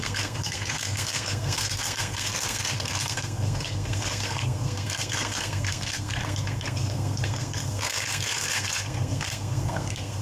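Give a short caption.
A thin plastic bag of corn flour crinkling and crackling in irregular bursts as it is squeezed and shaken to tip the flour out, over a steady low hum.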